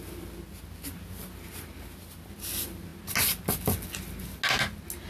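Light handling on a craft table: a quiet first half, then a few sharp clicks and knocks with some light scuffling in the second half, as a plastic palette knife and paper are moved about.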